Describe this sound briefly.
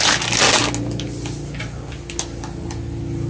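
Ashford drum carder being hand-cranked.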